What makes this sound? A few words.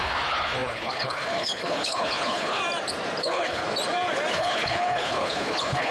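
basketball game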